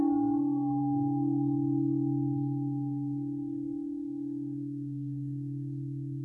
Rue de l'Église, Flines-lès-Mortagne, France - Flines-Lez-Mortagne (Nord) - église
Flines-Lez-Mortagne (Nord)
église - Tintement manuel cloche grave